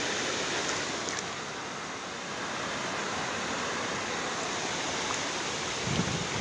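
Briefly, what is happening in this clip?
Steady rush of flowing water.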